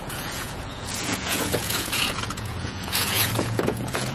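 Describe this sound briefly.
Plastic packaging crackling and rustling as a replacement console-lid hinge part is unwrapped by hand, with irregular clicks and light knocks as the pieces are handled.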